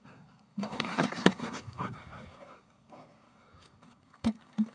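A dog panting right up against the microphone, a loud breathy rush about a second in, followed near the end by two short knocks.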